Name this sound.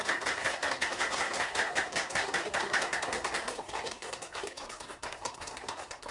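tapping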